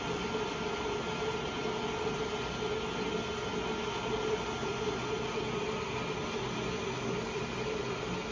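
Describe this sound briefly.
Metal lathe running steadily while turning a long steel bar, a continuous mechanical drone with no pauses.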